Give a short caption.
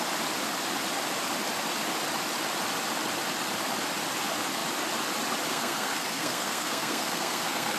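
A shallow, rocky stream running: a steady, even rush of water.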